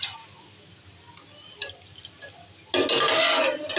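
Steel spoon clinking and scraping against the sides of a steel pot while stirring milk thickened with custard: a brief clink at the start, a few faint ticks, then a longer spell of scraping about three seconds in and a sharp clink near the end.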